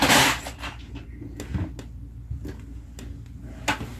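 A short rustle near the start, then scattered light clicks and knocks of plastic pieces being handled.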